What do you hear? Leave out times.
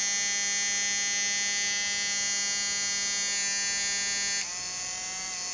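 Electric pet nail grinder running on its own, a steady high buzzing whine made of many tones.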